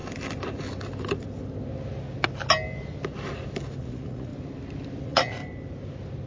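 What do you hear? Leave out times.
A metal spoon clinks on a stainless steel mug and a creamer jar.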